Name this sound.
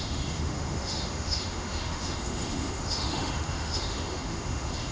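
peacock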